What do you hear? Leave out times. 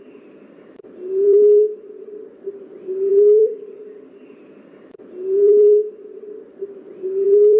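Common emerald dove cooing.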